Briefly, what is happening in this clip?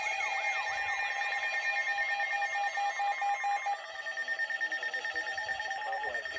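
Several weather alert radios sound their alarms together for a severe thunderstorm warning: a repeating rising-and-falling siren-like warble over steady tones.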